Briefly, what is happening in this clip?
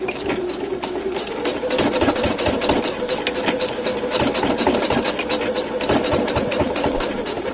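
Electric sewing machine running steadily, stitching a seam through thick, foam-padded fabric layers, with the rapid ticking of the needle over the motor hum.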